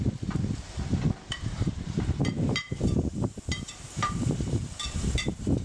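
A utensil knocking and scraping against a metal bowl as chicken pieces are tipped into a cooking pot: a string of sharp, ringing clinks, over a low rumble of wind on the microphone.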